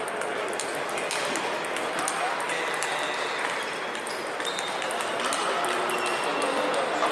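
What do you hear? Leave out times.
Table tennis hall ambience: ping-pong balls clicking off bats and tables at many neighbouring tables, irregular and overlapping, over the background chatter of many voices.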